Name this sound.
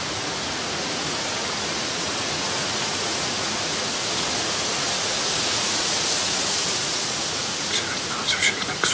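noise swell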